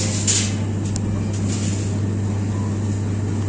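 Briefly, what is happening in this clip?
Supermarket ambience beside refrigerated display cases.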